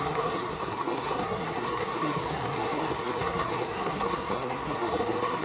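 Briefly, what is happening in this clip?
Homemade waste-oil burner running: the roar of the oil-and-air flame together with the drone of the 400-watt jumping castle blower that feeds it air.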